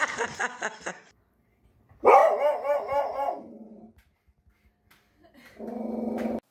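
A dog barking and howling in a long, wavering cry, then after a pause a shorter, lower, steadier cry near the end.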